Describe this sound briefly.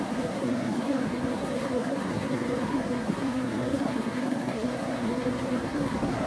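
Carrier Infinity high-efficiency gas furnace running with its four burners lit and the inducer motor going: a steady hum with a rushing noise.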